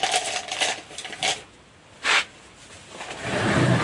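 Small hard items clicking and clattering as they are picked up and handled, with a sharper knock about two seconds in. Near the end there is a louder rustling rumble of handling close to the microphone.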